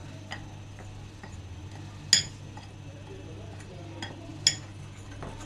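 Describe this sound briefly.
A metal spoon mixing baking powder into flour in a glass bowl.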